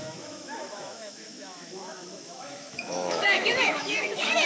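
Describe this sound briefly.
Basketball bouncing on a hardwood gym floor during a game, with indistinct voices echoing in the hall.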